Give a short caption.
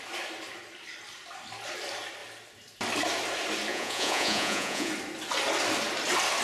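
A person wading through deep water, the water sloshing and splashing around their legs with each stride.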